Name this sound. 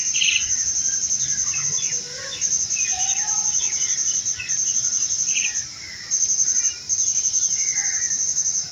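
birds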